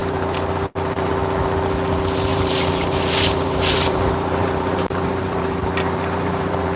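Fishing boat's motor running steadily, a low drone, with a few brief hissing rustles over it about two to three and a half seconds in.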